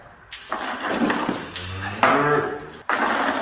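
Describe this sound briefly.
Cow mooing.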